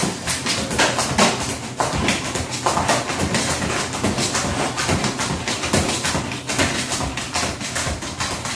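Sneakered feet thudding and slapping on a hard floor in quick, fairly even footfalls, a few a second, from jogging and hopping in place during a cardio exercise.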